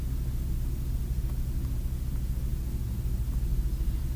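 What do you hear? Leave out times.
Steady low background hum.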